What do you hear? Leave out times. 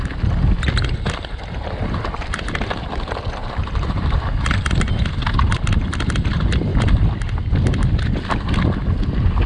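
Mountain bike riding down a rough natural trail: wind buffeting the microphone and tyres rolling over stones, with frequent sharp rattles and knocks from the bike.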